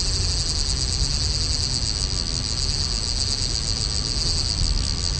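Insects trilling in a steady, high, continuous buzz over a low rumble.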